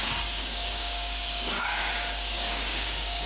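A man's breathing from the effort of bodyweight floor triceps extensions: short sharp exhales, one at the start and one about one and a half seconds in. A faint steady electrical hum runs underneath.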